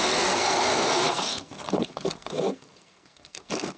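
Cordless drill spinning an ice auger through lake ice, running steadily for about a second and then stopping abruptly, followed by a few short scraping knocks as the auger is worked in the hole.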